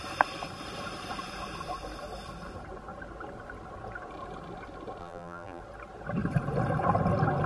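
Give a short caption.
Open-circuit scuba regulator breathing underwater: three slow breaths, each a swelling rush of exhaled bubbles and a hiss of the regulator, with a few sharp clicks of dive gear.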